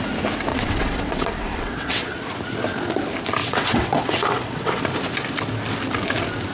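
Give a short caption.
Reformed gym chalk, cast with cornstarch paste, crushed in a hand and sifted through the fingers: irregular soft crunches and crackles of crumbling chalk with falling powder.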